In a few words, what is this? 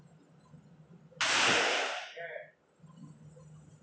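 handgun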